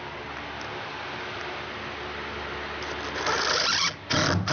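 A cordless DeWalt driver drives deck screws into plywood: one long run about three seconds in, then two short bursts near the end.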